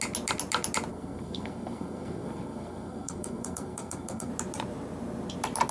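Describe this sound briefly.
Ploopy Classic trackball's buttons and scroll wheel clicking.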